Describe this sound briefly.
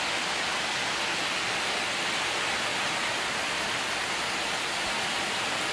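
Heavy rain falling steadily on corrugated tin roofs and foliage, a dense, even downpour with no let-up.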